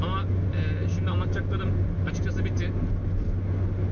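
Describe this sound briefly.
Car driving at motorway speed, heard from inside the cabin: a steady low drone of engine and tyre noise.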